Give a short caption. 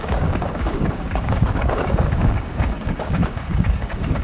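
Electric mountain bike riding down a rough dirt singletrack: knobby tyres rolling over rocks and roots with a constant clatter of knocks and rattles from the bike over the bumps.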